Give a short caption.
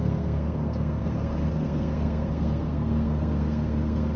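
A steady mechanical hum runs throughout, with a few sharp clicks and knocks from a car wheel and its lug nuts being fitted onto the hub.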